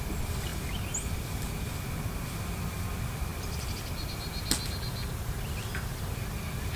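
Outdoor ambience: a steady low rumble with faint chirps of small birds and a short rapid trill about halfway through, then a single sharp click just after the trill.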